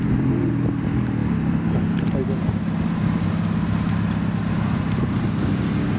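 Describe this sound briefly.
Steady car engine and road noise from a line of cars driving past on a road.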